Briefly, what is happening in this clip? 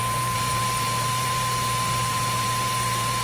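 Cetus3D 3D printer powered on and idle: the steady whir of the extruder head's small cooling fan with a thin, steady high whine over a low hum.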